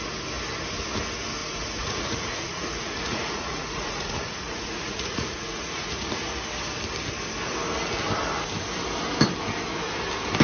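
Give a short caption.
Electric arc welding on a boat's steel exhaust pipe: a steady frying hiss of the arc as a bead is run.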